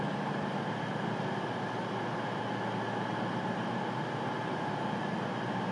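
Diesel multiple unit running at the platform: a steady engine drone with a constant higher whine above it, level throughout.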